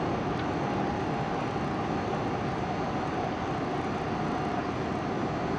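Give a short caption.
Steady running noise of a JR 373 series electric train heard from inside the car at speed: an even rumble of wheels on rail with a faint steady tone above it.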